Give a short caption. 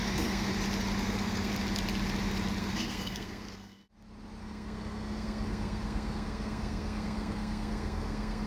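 HLB regional diesel railcars (Alstom Coradia LINT) running through the station.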